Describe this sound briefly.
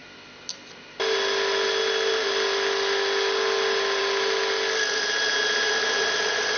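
A few light metallic clicks and taps.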